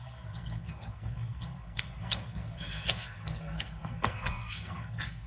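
Dry leaf litter crackling under a walking macaque's feet: irregular sharp snaps and crunches, thickest from about two seconds in.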